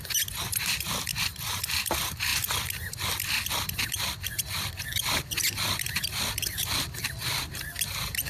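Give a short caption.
A bow drill in use: the bow's cord spins a wooden spindle back and forth in a dry wooden fireboard, making a steady, continuous scraping with many small clicks.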